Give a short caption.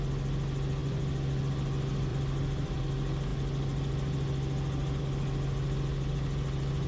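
Helicopter in flight: the steady, loud drone of its turbine engine and rotor, a strong low hum with steady higher tones above it, unchanging throughout.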